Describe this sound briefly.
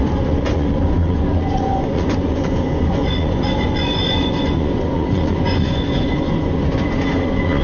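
Istanbul T1 tram running, heard from inside the car: a steady, loud rumble of the wheels on the rails.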